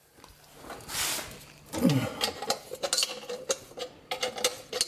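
Hand ratchet wrench clicking in quick runs as a bolt is undone on the temporary cradle holding the engine, letting it settle onto its rubber mounts. A short falling squeak comes about two seconds in, before the clicking starts.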